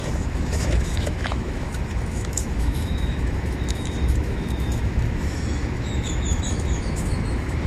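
A few short, high bird chirps repeated quickly about five and a half to six and a half seconds in, over a steady low outdoor rumble.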